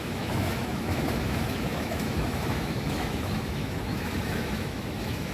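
Wind blowing across the microphone, a steady low rushing noise.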